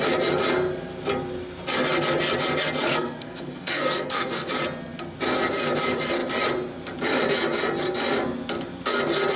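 A hand file rasping back and forth across the teeth of a sawmill bandsaw blade, sharpening the tooth tips. The strokes each last about a second and come about every second and a half.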